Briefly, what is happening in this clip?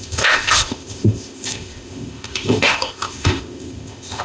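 Tarot cards being shuffled by hand.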